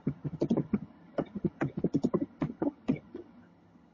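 Typing on a computer keyboard: irregular key clicks, several a second, stopping about three seconds in, then one last click at the end.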